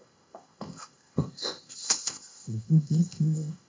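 Scattered rustles and sharp clicks of 7-inch vinyl records in paper sleeves being handled and pulled from a collection. Near the end comes a short wordless sound from a man's voice.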